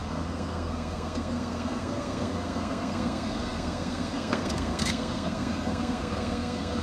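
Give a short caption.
Hyundai 215L Smart crawler excavator's diesel engine running steadily.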